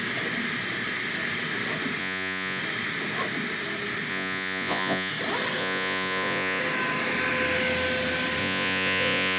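Kongsberg flatbed cutting table running during a kiss-cutting job, a steady machine hiss of its vacuum hold-down blower. A couple of sharp clicks come about four and a half seconds in, and a steady whine joins soon after.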